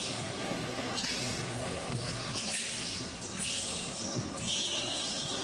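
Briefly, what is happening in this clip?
Basketball game on a hardwood gym floor: many short, high sneaker squeaks as players run and cut up the court, with the ball bouncing, all echoing in a large hall.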